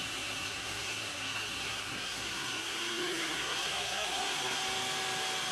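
Isuzu water cannon tanker truck's engine and pump running hard while its roof monitor sprays a long jet of water: a steady whine over a noisy hiss, falling in pitch near the end as the revs drop.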